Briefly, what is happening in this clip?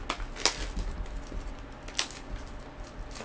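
Silver foil wrapper of a Topps Museum Collection trading-card pack being torn open and crinkled by hand.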